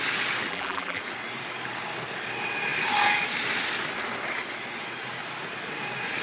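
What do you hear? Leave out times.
Lego toy train running round its track.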